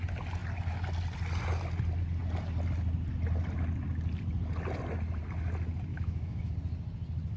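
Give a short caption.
Shallow pond water splashing, sloshing and trickling as it is stirred by wading and emptied from a plastic bottle, over a steady low rumble.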